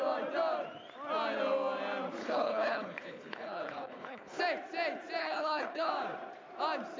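Crowd of football supporters singing a chant together in loud phrases, with a few handclaps among the voices.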